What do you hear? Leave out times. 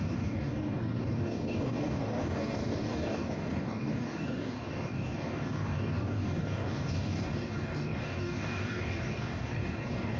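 CP Rail freight train of intermodal container cars rolling past: a steady, loud rumble of wheels on the rails. Thin steady high tones run through it.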